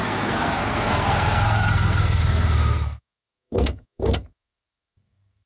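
A car drives up, its engine noise growing louder, then cuts off suddenly a little before three seconds in. Two car doors then slam shut about half a second apart.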